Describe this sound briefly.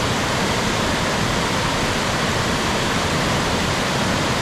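A waterfall rushing: a steady, unbroken wash of falling water that does not change.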